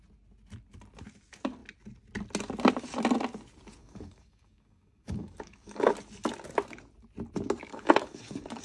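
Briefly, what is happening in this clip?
A snap-off utility knife blade scraping the crumbly outer surface off a lump of clay in short, irregular strokes, with bits of clay breaking away.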